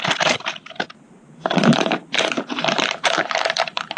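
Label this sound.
plastic bag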